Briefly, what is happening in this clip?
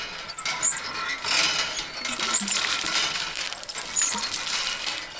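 Hand-operated well pump being worked: the handle and pump mechanism give a high squeak and clank with each stroke, repeating again and again, while water splashes from the spout into a plastic bottle.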